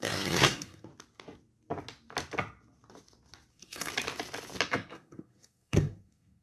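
A deck of tarot cards shuffled by hand in three bursts of about a second each, followed by a short sharp knock near the end.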